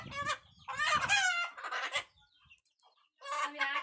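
Native Indian country chickens calling: a run of loud, high calls that stops a little past two seconds in and starts again about a second later.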